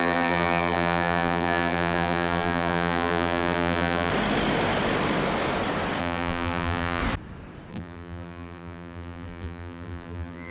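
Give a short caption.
Alstom Citadis tram approaching and passing close by.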